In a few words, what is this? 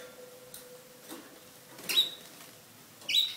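canary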